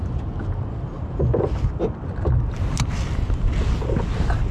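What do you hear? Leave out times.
Scattered knocks and clicks of handling on a fishing boat over a low steady rumble.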